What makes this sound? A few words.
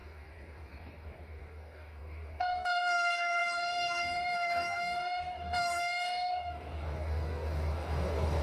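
train horn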